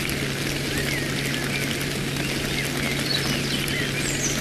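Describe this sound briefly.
Birds chirping and calling over a steady background hiss and a low hum.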